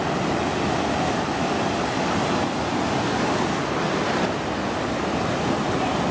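Small ocean waves breaking in shallow surf: a steady, unbroken rush of white water.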